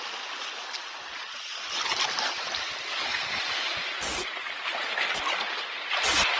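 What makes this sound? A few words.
waves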